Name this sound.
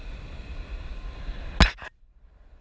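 wind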